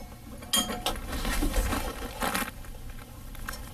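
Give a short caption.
Irregular sharp metal clinks of a wrench working the screw of a harmonic balancer puller on the crank pulley. The clinks come in clusters.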